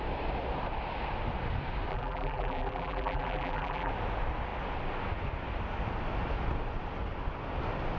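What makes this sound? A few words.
jet engine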